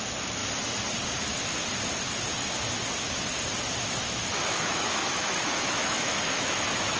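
Steady rush of flowing water from a creek or small cascade: a constant, even hiss with no breaks, growing a little louder about halfway through.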